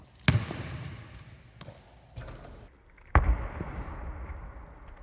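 Two loud thuds on a hardwood gym floor, about three seconds apart, each echoing through the hall, with a few fainter knocks between and after.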